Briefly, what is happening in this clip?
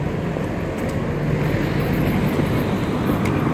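Street traffic noise.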